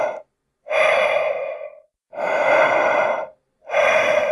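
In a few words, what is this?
breathing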